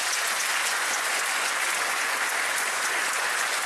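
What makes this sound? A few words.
audience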